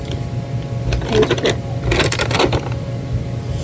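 Crackling and clicking close to the microphone in two short clusters, the second ending in one sharp, louder click.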